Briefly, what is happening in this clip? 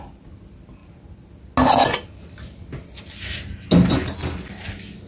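A metal spatula scraping and clattering against a metal wok as noodles are pushed out onto a plate, in a few short bursts.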